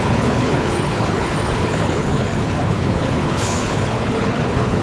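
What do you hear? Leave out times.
Steady road traffic noise.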